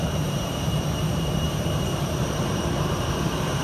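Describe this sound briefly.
Steady aircraft noise: a constant drone with a low hum and a thin high whine, unbroken throughout.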